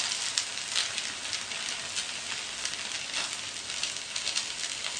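Oil sizzling steadily around rava paniyaram frying in the wells of a paniyaram pan, with a constant patter of small crackles.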